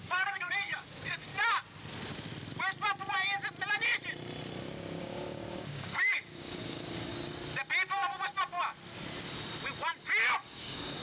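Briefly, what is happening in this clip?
A man's voice shouting through a handheld megaphone in short phrases with brief pauses, over steady street traffic noise that includes motorcycles.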